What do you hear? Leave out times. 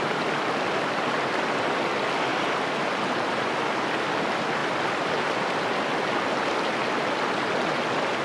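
Running water: the steady, unbroken rush of a mountain stream.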